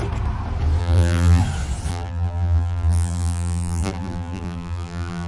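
Aerosol spray paint can hissing in short bursts as paint is sprayed onto a wall, over a steady low rumble.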